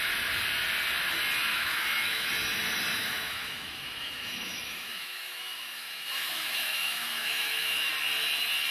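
Angle grinder cutting steel: a high, hissing whine in two long runs, with a quieter lull about halfway through.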